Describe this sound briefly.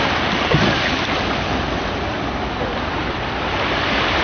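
Small waves breaking and washing up a sandy beach.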